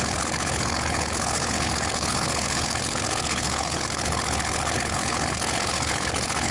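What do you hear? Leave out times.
Drag-racing Chevrolet Nova's engine idling loudly and steadily on the starting line.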